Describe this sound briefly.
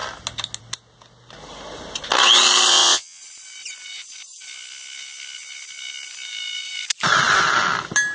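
Corded electric drill with a small wheel in its chuck, run in short bursts against the back of a silicon bronze casting.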